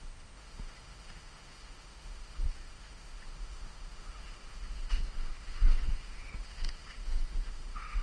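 Water sloshing and splashing in irregular bursts, picking up about halfway through, over a low rumble.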